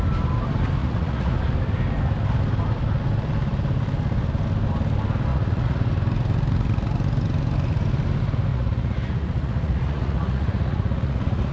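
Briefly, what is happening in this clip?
Steady noise of a vehicle driving through road traffic, mostly a low rumble.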